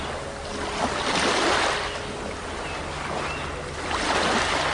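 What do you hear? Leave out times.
Surf washing on a shore.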